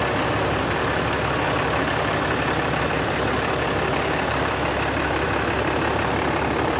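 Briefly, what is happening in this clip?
Ram 3500's 6.7-litre Cummins turbo-diesel engine running steadily.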